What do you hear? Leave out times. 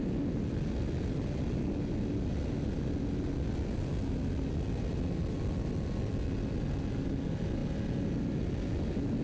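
Motorcycle engine running at steady cruising revs under heavy wind noise on the microphone.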